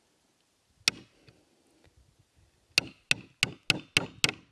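Hammer striking the head of a steel nail-pulling pliers (Estwing Nail Jack), driving its jaws into a wooden board to get under a small finishing nail. One blow about a second in, then a quick run of six blows at about three a second, each with a short metallic ring.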